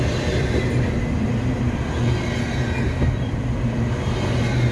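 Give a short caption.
Norfolk Southern freight train rolling past, loud and steady: a heavy low rumble from the wheels on the rails.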